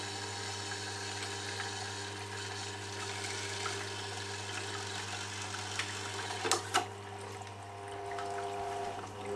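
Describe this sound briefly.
Tormek T8 wet sharpener running with a steady low hum and hiss.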